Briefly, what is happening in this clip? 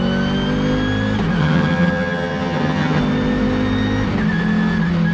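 Audi S2-R race car's turbocharged five-cylinder engine under load.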